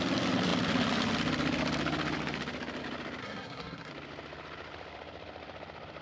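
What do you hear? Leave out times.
A single-engine WWII warplane's piston engine flies past.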